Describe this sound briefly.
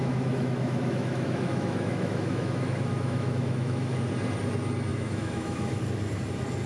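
Train passing.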